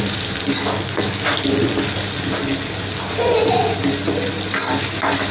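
Sliced onions sizzling in hot mustard oil in a wok, with a metal spatula stirring and scraping against the pan in several strokes, most of them near the start and near the end.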